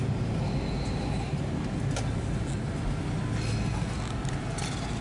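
Steady low rumble in the cabin of an Airbus A330-200 on the ground after landing: engine and rolling noise as the airliner taxis. A single sharp click sounds about two seconds in.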